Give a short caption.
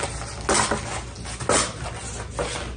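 A strip of corrugated cardboard being bent and rolled around a wooden rod to curve it, with soft crackling of the cardboard and scattered sharp knocks against a hard countertop.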